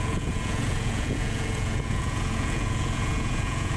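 Auto-rickshaw's small engine running steadily under way, heard from inside its open passenger cabin, with road noise.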